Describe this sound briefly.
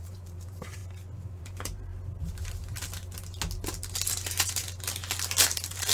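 A foil trading-card pack being torn open and its wrapper crinkled.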